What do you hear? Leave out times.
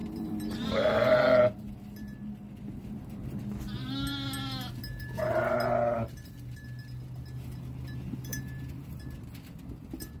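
Sheep and goats in a barn pen bleating.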